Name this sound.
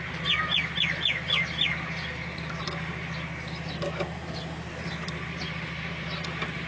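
bird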